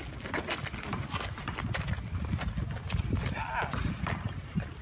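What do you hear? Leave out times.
A basketball bounced on an asphalt court during one-on-one play: sharp, irregular smacks of the ball.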